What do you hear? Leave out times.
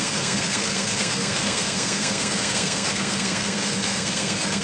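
Many large Wolfauslassen cowbells (Wolfsglocken) swung in unison by a group of men, clanging together in a loud, unbroken din with a steady low ringing hum beneath it.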